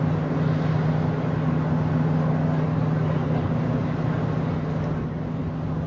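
Steady low hum of a docked cruise ship's machinery over a broad even wash of noise, unchanging throughout.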